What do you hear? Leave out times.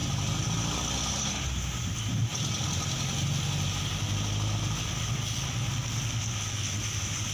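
Engine of a moving passenger vehicle heard from its open-sided passenger compartment, running through traffic.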